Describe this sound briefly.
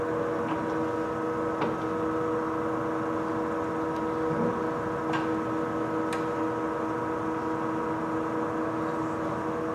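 Wood lathe running with a steady hum while a turning tool cuts into the spinning wood, a coarse scraping hiss in two long passes.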